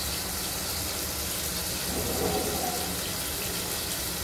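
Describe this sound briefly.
Onions, tomatoes and sweet peppers sizzling steadily as they sauté in oil in a metal pot on a gas stove.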